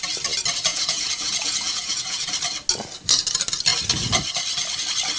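Wire balloon whisk beating a thin egg-yolk, vinegar and oil dressing in a ceramic bowl: fast, steady wet swishing with the wires scraping the bowl. A little past halfway there is one sharp tap.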